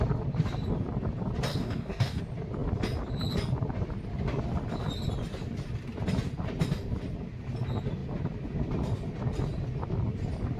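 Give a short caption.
Passenger train running on rails.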